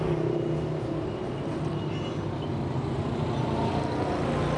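Road traffic: motor vehicles running past with a steady engine rumble.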